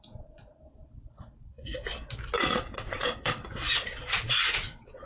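Short sharp clinks and clattering handling noises, picking up about two seconds in, as a drink of water is taken.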